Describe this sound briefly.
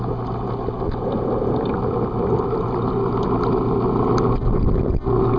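Steady low hum of aquarium pump equipment heard under water.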